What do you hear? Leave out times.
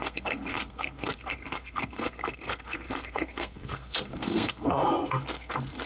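Close-miked eating sounds: chewy jjolmyeon noodles slurped up and chewed, with irregular clicks and scrapes of chopsticks on the plate.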